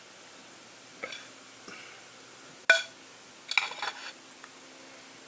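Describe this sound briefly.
Ceramic mug set down on a ceramic plate: a few small clicks.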